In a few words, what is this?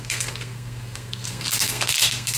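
wrapper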